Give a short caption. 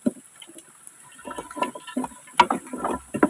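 Scattered light knocks and taps from a small wooden sampan and the fishing rods and reels being handled in it.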